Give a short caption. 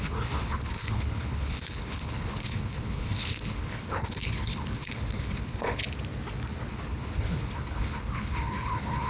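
Poultry foraging in a yard, Muscovy ducks and chickens: faint rustling and scattered soft clicks over a steady low rumble.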